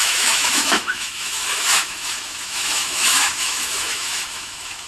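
Thin plastic carrier bag rustling and crinkling as it is pulled open and an item is drawn out of it, with a couple of sharper crackles about one and two seconds in.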